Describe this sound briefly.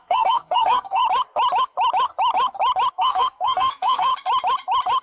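White-breasted waterhen calling.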